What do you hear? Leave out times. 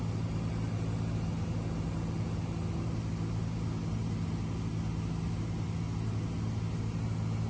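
Cessna 182T Skylane's six-cylinder Lycoming engine and propeller droning steadily in flight, heard from inside the cabin.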